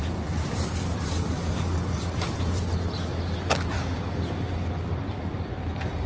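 Busy urban ambience: a steady low rumble of vehicles or trains, with a few sharp ticks and taps scattered through it, the clearest about three and a half seconds in.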